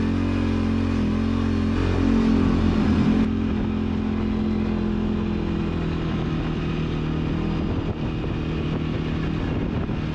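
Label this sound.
ATV engine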